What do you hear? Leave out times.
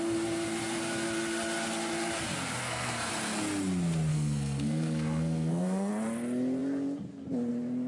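Racing BMW E36 3 Series engine pulling hard through a slalom on a wet road.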